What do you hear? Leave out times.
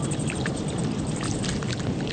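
Outdoor ambience: a low, steady rumble like wind on the microphone, with a high, pulsing trill above it and a few light ticks.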